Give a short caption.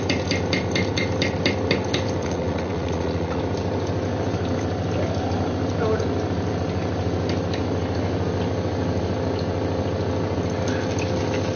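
Urad and moong dal batter fritters deep-frying in a kadhai of hot oil: a steady sizzle.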